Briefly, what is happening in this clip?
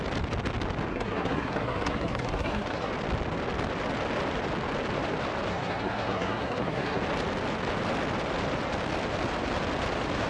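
Steady wind rush on the microphone of a camera riding on a moving motorcycle, with the bike's road and engine noise blended underneath.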